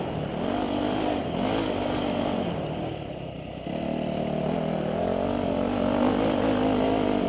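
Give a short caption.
Dirt bike engine on a rough singletrack trail, revving up and down with the throttle.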